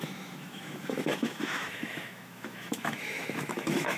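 A cat scuffling and rolling on carpet while playing with a catnip toy: irregular soft thumps and rustling, with the loudest knocks a little past a second in and near the end.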